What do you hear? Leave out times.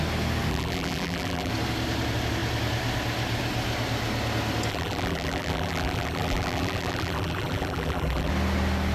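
2018 Toyota Corolla's four-cylinder engine idling steadily with a low hum.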